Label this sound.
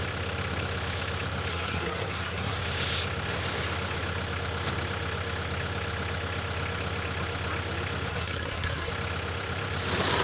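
engine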